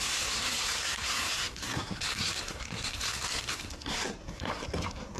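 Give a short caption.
Packaging crinkling and rustling as it is handled and opened, with many scattered clicks and knocks.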